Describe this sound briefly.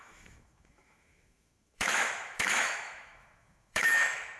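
Gunfire from a pistol-caliber carbine on a steel stage.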